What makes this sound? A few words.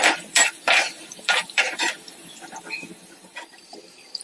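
utensils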